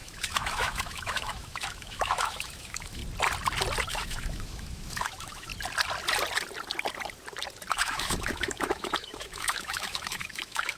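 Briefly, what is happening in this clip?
Water splashing and sloshing in irregular bursts as a large scored fish is rinsed and rubbed by hand in shallow water.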